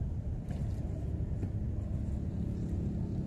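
A steady low rumble with a faint hum, as from a running engine, with a couple of faint small clicks.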